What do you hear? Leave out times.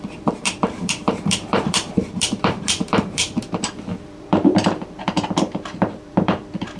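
Hand screwdriver tightening the fixing screws of a double electrical socket's faceplate.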